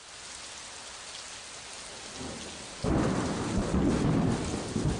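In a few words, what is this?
thunderstorm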